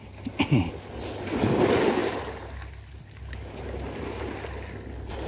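Small waves washing up and drawing back over a pebble shore, swelling twice, with a few brief knocks of handling close to the microphone about half a second in.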